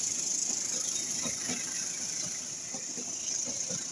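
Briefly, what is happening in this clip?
Indonesian passenger train's coaches rolling past close by: a steady rumble and high hiss that fades.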